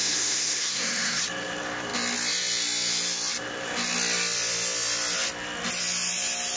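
Small electric motor driving a sanding wheel, with the bowl of a cast aluminium ladle pressed against it: a steady motor hum under a loud, high abrasive hiss. The hiss breaks off briefly three times, about one and a half, three and a half and five and a half seconds in, as the ladle is lifted off the wheel.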